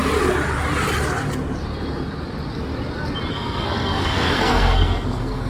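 Road traffic: motor vehicles passing close by over a steady engine rumble, one swelling past just after the start and another around three and a half to four and a half seconds in.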